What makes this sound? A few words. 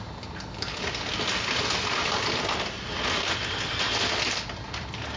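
plastic bag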